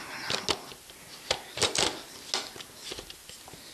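A Canon EOS 700D DSLR clicking as it is operated by hand: about six sharp, separate mechanical clicks at uneven intervals, the loudest about two and a half seconds in, as the mirror flips and the controls are worked.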